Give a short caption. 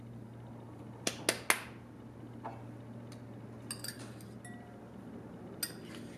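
A metal balloon whisk clinking against a small glass dish and a glass mixing bowl while softened butter is scraped out.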